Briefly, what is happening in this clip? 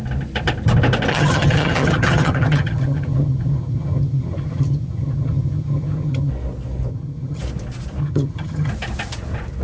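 Steady low rumble of a gondola cableway cabin running along its haul rope.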